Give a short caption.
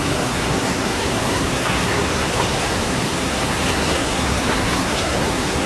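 Steady outdoor background hiss at the water's edge, with a few faint clicks and brief thin chirps scattered through it.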